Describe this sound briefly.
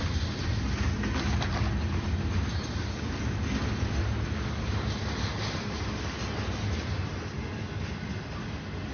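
Double-stack intermodal freight train's container well cars rolling past at close range: a continuous loud rumble of steel wheels on the rails, swelling and easing slightly as the cars go by.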